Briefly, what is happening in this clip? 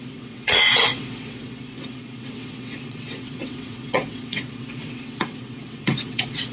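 Kitchen clatter.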